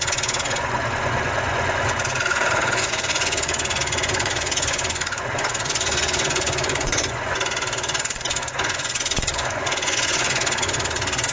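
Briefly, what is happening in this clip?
An electric woodworking machine running steadily. Its low motor hum holds throughout.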